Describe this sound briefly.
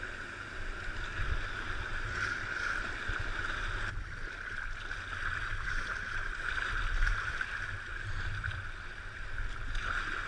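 Fast river water rushing and splashing around a plastic kayak as it is paddled downstream, over a low rumble.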